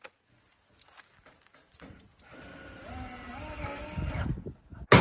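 Cordless drill running for about two seconds, its pitch wavering as it drives a screw through steel trim on a wooden frame. It is followed near the end by one sharp, loud metallic bang.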